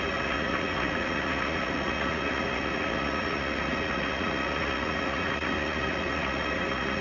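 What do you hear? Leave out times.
A steady hum with several steady high tones over a constant noise bed, unchanging throughout. No firework bangs are heard.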